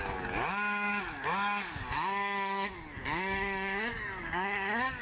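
Small two-stroke engine of a radio-controlled Baja buggy revving in short bursts, about one a second. Each burst climbs quickly to a steady high pitch and falls back.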